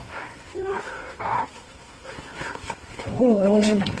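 Young Siberian huskies vocalizing while they play: a few short yips early on, then one louder, drawn-out call about three and a half seconds in.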